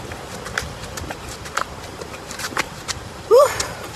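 Feet landing during jumping jacks: a sharp slap about once a second. A brief voice-like sound comes near the end.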